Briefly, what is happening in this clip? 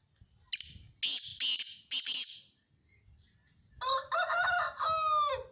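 Black francolin calling loudly at close range.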